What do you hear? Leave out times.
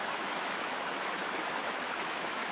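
Steady, even rush of water ambience, with no separate paddle strokes standing out.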